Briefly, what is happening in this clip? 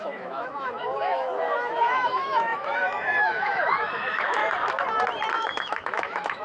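Scattered shouts and calls from players and spectators at an outdoor soccer game, several voices overlapping without clear words.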